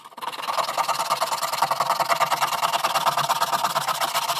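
Sandpaper rubbed by hand in rapid, even strokes over a hard plastic panel, smoothing down a melted cable-tie weld bead along a crack. It begins a moment in and keeps up steadily.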